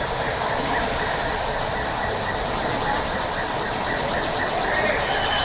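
A steady noisy din in a large hall; about five seconds in, an earthquake-drill alarm comes on suddenly with a steady shrill tone.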